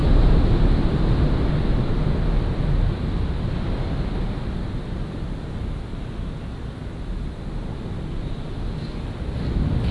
午沙村, Beigan Township - Abandoned waiting room
Abandoned waiting room, Small village, Sound of the waves
馬祖列島 (Lienchiang), 福建省 (Fujian), Mainland - Taiwan Border